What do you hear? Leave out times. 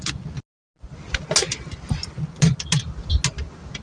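A large cleaver-style knife cutting through an aubergine and knocking on a wooden cutting board.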